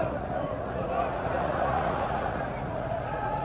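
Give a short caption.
Football stadium crowd: a steady hubbub of many voices shouting and calling during open play.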